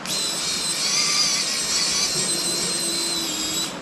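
Small electric screwdriver running as it drives a screw into a drone frame: a steady high-pitched whine that starts abruptly a quarter second in and stops abruptly just before the end, about three and a half seconds long.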